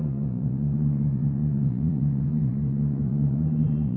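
A steady low hum with a rumble beneath it, unchanging throughout.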